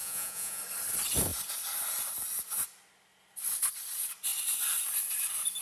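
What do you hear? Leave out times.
Compressed-air blow gun blasting out the ports and passages of a bare aluminium cylinder head to clear dirt and metal shavings: a loud, continuous hiss, cut by about half a dozen brief pauses as the trigger is let go and squeezed again.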